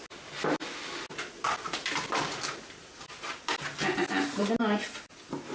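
A voice with no clear words, over several short knocks and scrapes from a butter knife working in a plastic tub of spread on a table.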